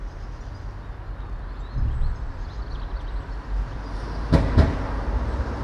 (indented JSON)
{
  "title": "all the mornings of the ... - apr 7 2013 sun",
  "date": "2013-04-07 09:17:00",
  "latitude": "46.56",
  "longitude": "15.65",
  "altitude": "285",
  "timezone": "Europe/Ljubljana"
}